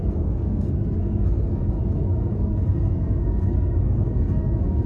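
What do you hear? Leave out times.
Cabin sound of an Airbus A321neo's Pratt & Whitney geared turbofan engines spooling up to takeoff thrust.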